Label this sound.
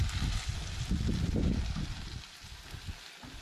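frying fish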